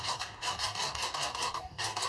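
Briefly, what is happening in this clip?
PTS RM4 ERG electric airsoft rifle firing on full auto in quick strings with short pauses between them.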